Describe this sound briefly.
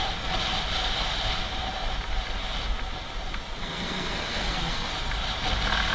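Motorcycle engine running and traffic noise while riding in slow traffic, with rushing noise on the camera microphone.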